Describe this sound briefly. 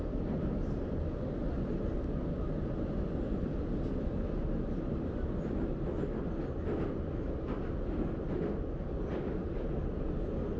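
Metro train running, heard from inside the carriage: a loud, steady rumble of wheels and traction motors.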